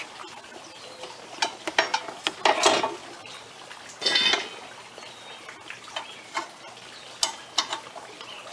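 Metal lock brackets and bar clinking and scraping against a plastic battery box as they are fitted over it. Scattered light clicks, with louder scraping clatters about two to three seconds in, at four and a half seconds, and near the end.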